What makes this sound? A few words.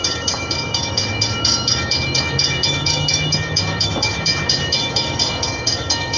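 crossing bell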